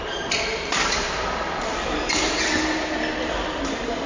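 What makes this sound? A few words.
badminton racket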